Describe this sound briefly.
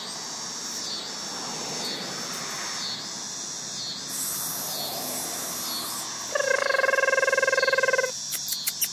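Insects chirping steadily outdoors in a regular pulsing rhythm.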